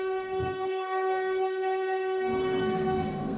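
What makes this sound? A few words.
train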